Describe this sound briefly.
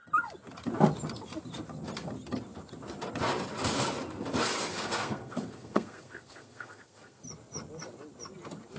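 Hunting dogs barking and whining in short bursts, on and off, with people's voices in the background.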